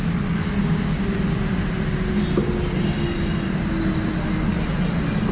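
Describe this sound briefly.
Motorcycle engine running at low speed amid steady city street traffic.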